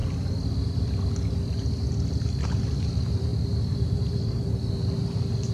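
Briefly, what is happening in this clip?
A steady low hum with a few constant tones in it, and a faint, steady high-pitched drone above it.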